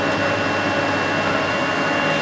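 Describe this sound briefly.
Steady running hum of an AMC 1500H crankshaft grinder's motors between cuts.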